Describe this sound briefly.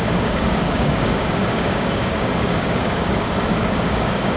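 Steady in-cabin noise of a 2009 Land Rover Defender 90 cruising at motorway speed: its Ford Puma diesel engine running with tyre and road noise, even throughout and heaviest in the low end.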